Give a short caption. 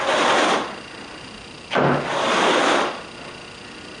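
A Grandi Groom carpet rake being dragged through carpet pile in repeated strokes.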